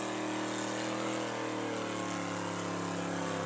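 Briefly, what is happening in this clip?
Lifted Jeep Wrangler mud truck's engine working hard through deep mud, revving up and down.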